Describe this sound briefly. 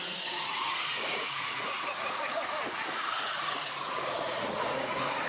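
Several race cars' engines revving up and down as they lap a short oval, with tyres skidding and squealing through the corners.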